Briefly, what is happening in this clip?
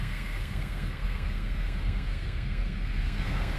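Steady rush of heavy rain and floodwater running down a street, with wind buffeting the microphone in a low rumble.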